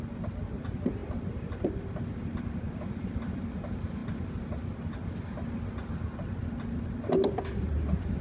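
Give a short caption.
Cabin sound of a Mercedes city bus: the engine idles with a steady hum and a few sharp clicks.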